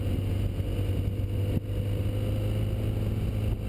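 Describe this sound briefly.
BMW R1200GS Adventure's boxer-twin engine running on the move, its note rising and falling with the throttle, with wind rush on the camera.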